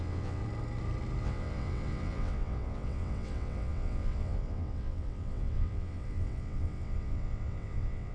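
BMW F 850 GS parallel-twin engine running steadily as the motorcycle rides along a road at about 40 km/h.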